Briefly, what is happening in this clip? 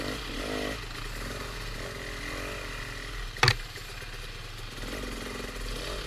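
Dirt bike engines revving up and down as the bikes are ridden along a rough wooded trail, broken by several sharp knocks.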